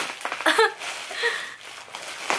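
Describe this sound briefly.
Cardboard box and paper packaging rustling and crinkling in uneven bursts as it is handled and opened.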